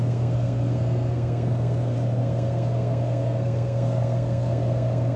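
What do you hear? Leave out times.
A steady low electrical hum with a fainter, higher steady tone above it and a couple of faint ticks; no voices.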